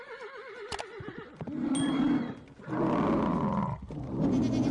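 A horse whinnies with a wavering, falling pitch. From about two seconds in, a series of loud, rough animal roars and growls follows.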